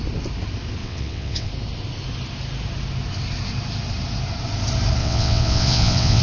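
Diesel freight locomotives approaching: a steady low engine rumble that grows louder about four and a half seconds in, mixed with street traffic.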